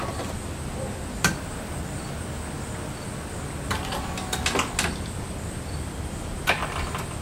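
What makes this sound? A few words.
robot arm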